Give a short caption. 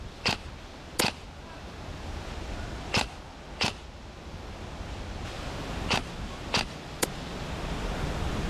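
Airsoft rifles firing single shots.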